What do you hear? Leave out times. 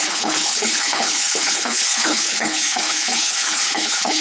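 Green chillies, garlic and sesame seeds sizzling in hot oil in a non-stick kadhai.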